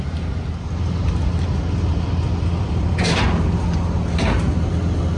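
A vehicle engine running with a steady low drone. Two sharp clunks come through it, one a little over two and a half seconds in and another about a second later.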